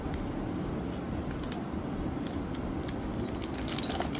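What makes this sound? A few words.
plastic bag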